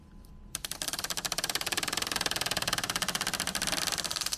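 A plastic pull strip peeled away from the protective wrap on a Neat Frame display, making a fast, even run of crackling clicks. It begins about a second in and stops abruptly near the end.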